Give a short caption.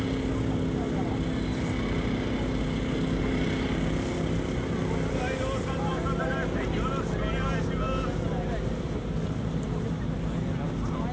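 Crowd of people chatting around the walker, individual voices rising out of the babble now and then, over a steady low mechanical hum.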